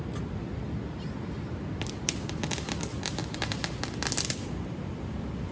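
Small firecrackers going off in a quick crackling string: a rapid run of sharp pops starting about two seconds in and lasting about two and a half seconds, over a steady low background rumble.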